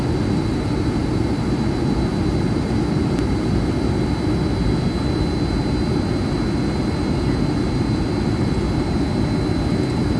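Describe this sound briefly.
Steady roar of a jet airliner's engines and airflow heard inside the passenger cabin during descent for landing.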